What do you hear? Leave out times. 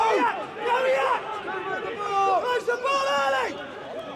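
Footballers shouting to one another across the pitch.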